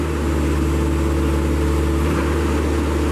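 Kubota engine of a 2014 Princeton PB50 piggyback forklift running steadily, driving the hydraulics as the mast is raised and lowered.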